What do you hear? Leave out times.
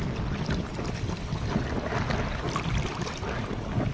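Wind buffeting the microphone in a steady low rumble, over the wash of moving water.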